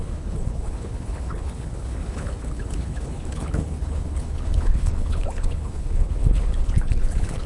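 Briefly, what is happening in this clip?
Small waves lapping and splashing against the water's edge, with a steady low wind rumble on the microphone.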